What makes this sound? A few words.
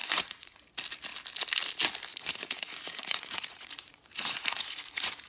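plastic wrapper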